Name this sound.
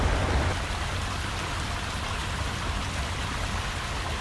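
water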